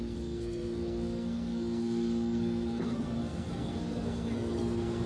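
Steady hum of a hydraulic scrap-metal baler's power unit, its electric motor and hydraulic pump running.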